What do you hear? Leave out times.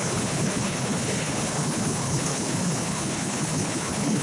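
French fry production line running: a steady rush of churning and spraying water in the potato washing and blanching tanks, mixed with machine noise.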